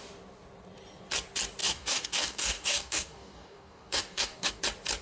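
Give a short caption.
Red onion being grated by hand on a stainless-steel grater.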